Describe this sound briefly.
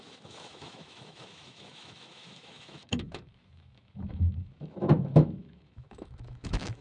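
Clothing rustling as someone gets dressed in the cramped bed of a pickup under a camper shell.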